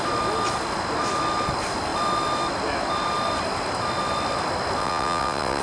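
Hi-rail maintenance truck's reversing alarm beeping about once a second, each beep a steady high tone about half a second long, as the truck backs along the track. A steady low rumble runs beneath the beeps.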